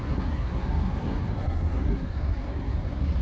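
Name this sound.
wind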